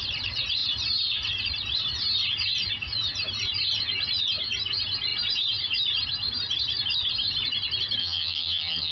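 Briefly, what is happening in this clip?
A flock of white-eyes (pleci) twittering together: many rapid, high chirps overlapping without a break, over a steady low hum.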